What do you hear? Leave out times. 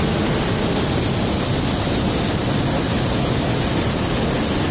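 A flooded river's rapids rushing and churning as white water past a bridge between two dams: a steady, even rush of fast-flowing floodwater, swollen after a cloudburst.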